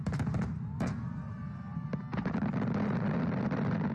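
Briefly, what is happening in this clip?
Fireworks display: aerial shells bursting in quick succession, many sharp bangs over a continuous low rumble.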